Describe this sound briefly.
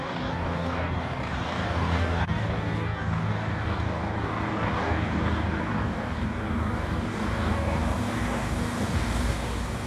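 Helicopter flying overhead: a steady drone of rotor and engine with a low hum.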